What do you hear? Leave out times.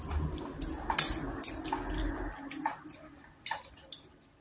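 Close-up wet eating sounds.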